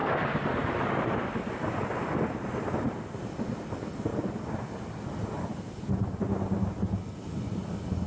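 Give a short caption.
Thunder.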